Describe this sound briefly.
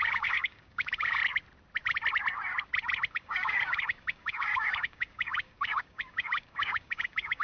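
Quail calling: rapid runs of sharp, chattering call notes repeated in clusters with short pauses, a recorded call played to lure male quail.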